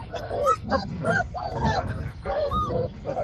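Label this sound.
puppies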